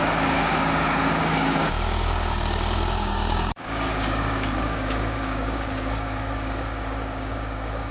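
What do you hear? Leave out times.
Sonalika Tiger tractor's diesel engine running steadily under load as it pulls an 11-tine cultivator through hard, dry soil.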